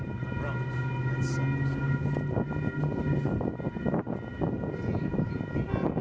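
A steady high-pitched tone made of several pitches at once sounds throughout. Under it a low engine hum runs and stops about three and a half seconds in, with a train approaching in the distance.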